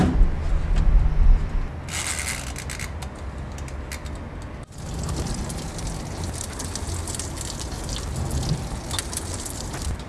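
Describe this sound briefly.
Metal baking tray clattering and knocking as it is slid onto a toaster oven's rack.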